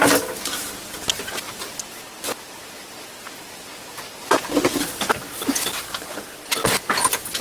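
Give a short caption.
Small side cutters snipping thin wires.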